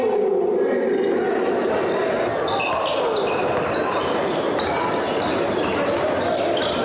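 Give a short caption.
Live game sound in a large echoing gym: a basketball bouncing on the hardwood court, amid the voices of players and spectators.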